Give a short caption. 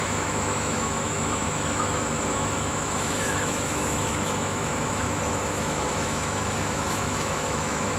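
Insects droning steadily outdoors: one constant high-pitched tone that holds without a break, over a faint even background hiss.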